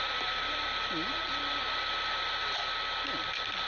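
Computer cooling fan running hard: a steady rushing whoosh with a thin, constant high whine, the sign of a processor at full load and heating up.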